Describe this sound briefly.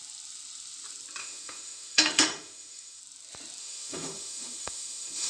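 Milk-soaked vermicelli sizzling softly in an aluminium pot on low flame as the milk cooks down to khoya, with a few small clicks.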